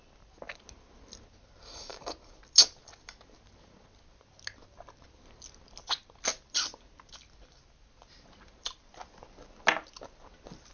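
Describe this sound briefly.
Close-miked eating of rice, dal and curry by hand: wet chewing with frequent sharp mouth clicks and smacks, and some crunching.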